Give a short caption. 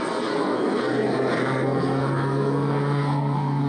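Pilatus PC-12/45's single Pratt & Whitney PT6A turboprop at takeoff power during the takeoff roll: a loud, steady propeller drone with a low hum over broad engine and air noise.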